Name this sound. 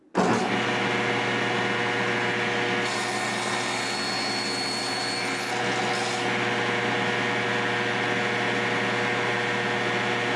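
table saw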